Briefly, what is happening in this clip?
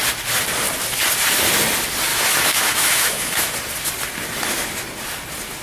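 Necktie being tied right at the microphone: cloth rustling, swishing and rubbing against a shirt collar in irregular strokes.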